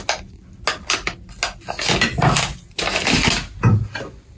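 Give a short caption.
Irregular clicks, knocks and short rustles of objects being handled in a small room.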